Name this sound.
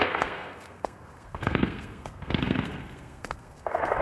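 machine gun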